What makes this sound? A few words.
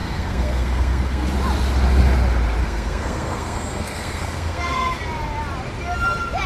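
traffic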